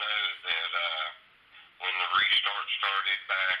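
A man talking over a telephone line, thin and cut off in the highs, with a short pause in the middle.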